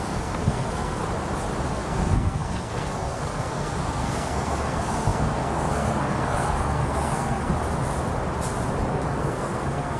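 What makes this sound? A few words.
traffic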